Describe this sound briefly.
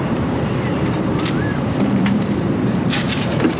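A wooden bookshelf being handled out of a metal dumpster.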